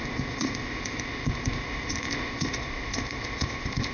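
Typing on a computer keyboard: irregular key clicks, some in quick runs, with short pauses between words.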